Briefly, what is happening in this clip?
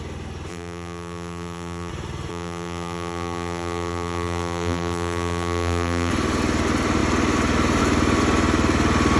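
Wood-Mizer LX25 band sawmill running, its engine steady and loud while the band blade cuts through a squared timber.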